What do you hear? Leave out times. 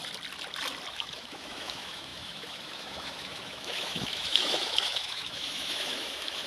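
Small lake waves washing in over a shore of rounded pebbles.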